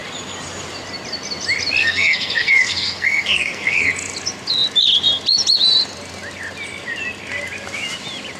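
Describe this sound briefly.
Small songbirds singing.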